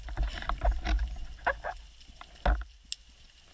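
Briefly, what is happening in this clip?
Water rushing and sloshing against an underwater camera as a freediver moves. There are several sharp knocks and clicks.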